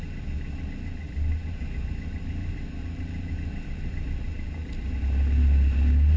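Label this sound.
4WD engine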